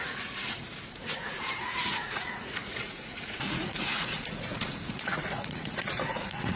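Chickens calling, with the crackle and snap of dry twigs and leaves being handled and fed into a wood fire.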